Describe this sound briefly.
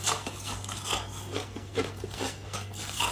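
Repeated crisp crunching of foamy, porous ice being bitten off a round slab and chewed, a steady run of sharp crackles.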